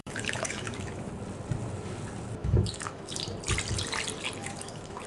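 Red wine, then water from a measuring jug, poured from above into a hot stainless-steel pot of browned beef chunks, splashing and crackling as it hits the pot. The sound starts abruptly just after a cut, with a few louder splashes around three to four seconds in.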